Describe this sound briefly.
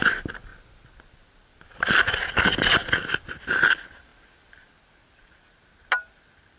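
Handling noise from a handheld camera: bursts of scraping and rubbing on the microphone, with a few sharp clicks in the quieter middle.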